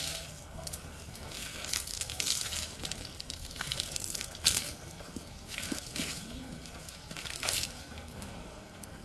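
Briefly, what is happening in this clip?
Water sloshing and splashing in irregular bursts as a horse is sponged down from a bucket, with a couple of sharp knocks.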